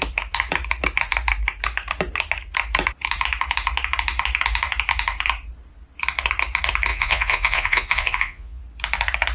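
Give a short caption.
Fast continuous typing on a KBD67 Lite 65% mechanical keyboard fitted with Akko V3 Cream Blue tactile switches, heard both stock and lubed: a dense run of keystroke clacks.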